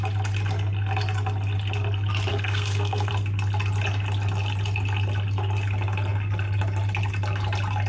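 Ice water poured in a steady stream from a measuring jug through a mesh sieve into a saucepan of hot tea, splashing continuously, over a steady low hum.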